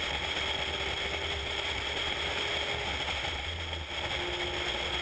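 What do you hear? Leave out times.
Spec Miata race car's four-cylinder engine running at speed under load, its note climbing slowly.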